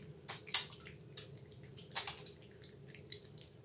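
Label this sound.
splashing water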